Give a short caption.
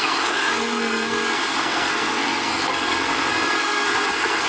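Tafe tractor's diesel engine running steadily, powering a rear-mounted backhoe as it digs soil.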